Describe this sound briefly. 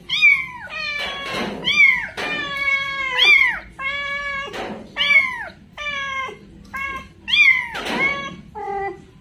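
A young kitten meowing over and over.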